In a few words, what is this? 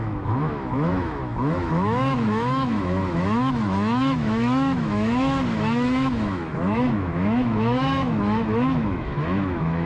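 snowmobile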